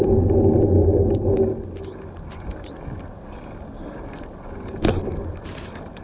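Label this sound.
bicycle tyres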